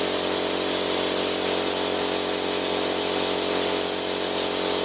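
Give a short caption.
Small electric air compressor switched on and running, a steady loud motor-and-pump hum with a hiss over it, pumping up its tank.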